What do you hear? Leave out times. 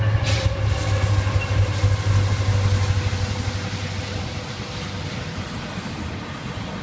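Florida East Coast Railway freight train passing.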